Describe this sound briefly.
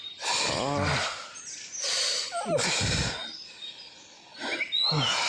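A man breathing hard after a fight.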